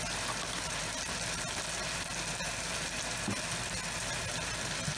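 Onions, green chillies and spices frying gently in oil in a large pot, a steady faint sizzle over a low steady hum, with a few light clicks.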